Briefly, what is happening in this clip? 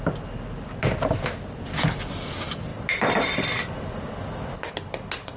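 Kitchen handling sounds: a bowl set down with a knock.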